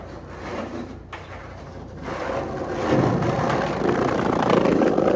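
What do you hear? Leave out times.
Skateboard wheels rolling over brick pavers with a rough, changing rumble, broken by several sharp clacks and knocks of the board.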